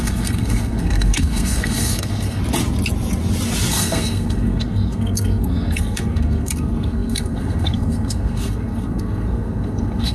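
Steady low car rumble heard inside the cabin, with small clicks and taps of eating and handling food, the sharpest about one and a half seconds in.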